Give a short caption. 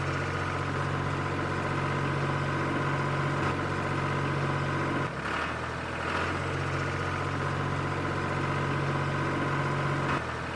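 Steady engine-like drone, like a tractor running at idle.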